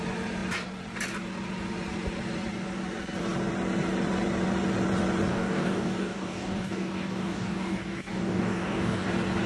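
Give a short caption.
Steady machine hum of a motor running at a constant pitch.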